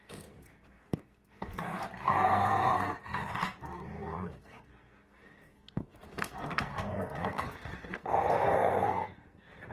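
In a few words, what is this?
dog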